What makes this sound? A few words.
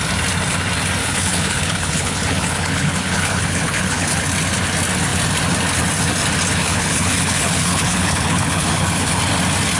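combine harvester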